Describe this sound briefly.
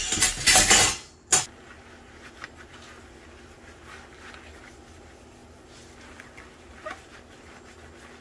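Stainless-steel kitchen utensils being handled, clinking and clattering against each other and against dishes.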